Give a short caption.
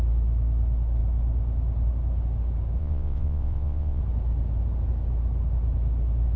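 MAN TGX 470 truck's six-cylinder diesel engine running while driving, heard from inside the cab as a steady low drone with road noise.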